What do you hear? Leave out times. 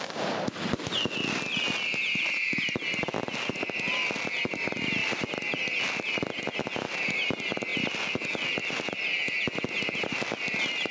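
Fireworks display: a dense, continuous run of bangs and crackling shell bursts.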